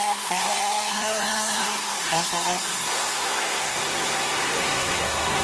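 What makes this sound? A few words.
chainsaw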